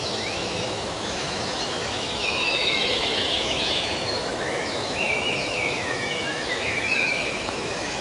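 Outdoor ambience: several birds chirping and singing in short gliding phrases over a steady background hiss.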